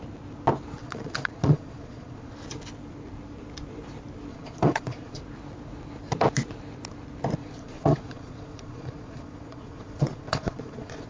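A knife blade picking and prying at the rubber covering of a Lytro camera: about ten irregular sharp clicks and scrapes with quiet gaps between.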